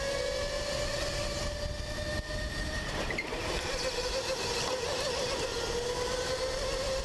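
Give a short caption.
Electric go-kart motor whining, its pitch climbing as the kart speeds up and dropping back into each corner, over a steady rumble. Fainter whines from other karts come and go.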